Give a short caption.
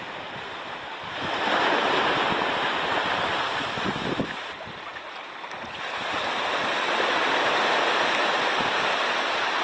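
Small waves washing up on a sandy beach.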